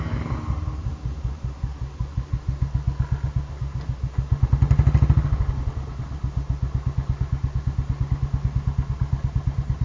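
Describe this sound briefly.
Royal Enfield Bullet single-cylinder engine running with a steady low thump.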